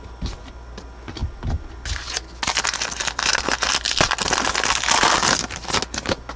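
Foil wrapper of a football trading-card pack being torn open and crinkled: a dense crackling rustle from about two seconds in until near the end, with a couple of sharp snaps. Before it, a few light clicks of cards being handled.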